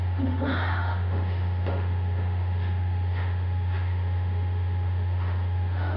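Steady low electrical mains hum on the recording, with a few faint, brief shuffling sounds.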